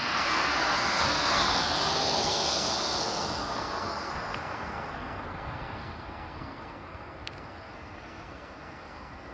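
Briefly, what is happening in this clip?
Airbus A320's twin CFM56-5B turbofan engines at takeoff thrust as the airliner lifts off and climbs away.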